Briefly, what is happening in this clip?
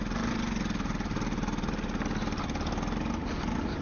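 Motorcycle engine running steadily on a rough dirt track.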